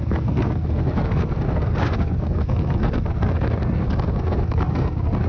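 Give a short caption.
Wind buffeting the microphone on a moving Harley-Davidson touring motorcycle, over the steady low rumble of its V-twin engine at cruising speed.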